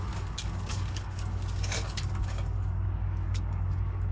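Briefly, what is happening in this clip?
Dry twigs snapping and crackling as a small wood fire is fed in a stone hearth, many short sharp clicks over a steady low rumble.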